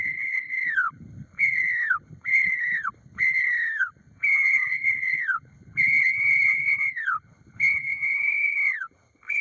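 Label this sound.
predator call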